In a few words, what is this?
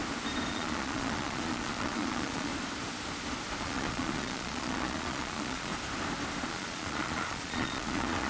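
wind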